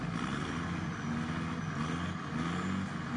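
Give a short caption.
Heavy off-road truck engines running under load as a GAZ-63 pulls by cable on a stuck Unimog.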